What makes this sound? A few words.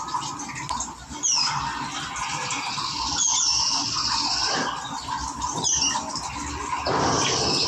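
canary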